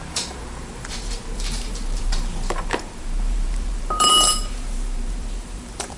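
Light clicks and knocks around a baby's high-chair tray during feeding, with one loud, briefly ringing clink about four seconds in, over a low rumble.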